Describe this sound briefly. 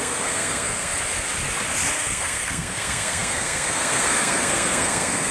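Sea surf washing in over a pebble beach, a continuous rush of breaking waves and fizzing foam, with wind buffeting the microphone.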